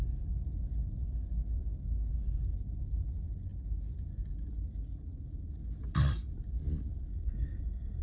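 Steady low rumble of a Chevrolet Silverado 1500 pickup driving slowly over a snow-covered road, heard from inside the cab. A short laugh breaks in about six seconds in.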